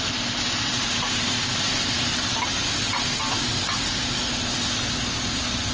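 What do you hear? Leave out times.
Wet stewed shredded beef sizzling hard on a hot oiled skillet in a pellet grill.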